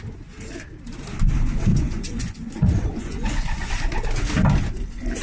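Homing pigeons cooing in their loft: a few low coos about a second and a half, two, three and nearly five seconds in, with light knocks and rustling from a wooden perch being handled.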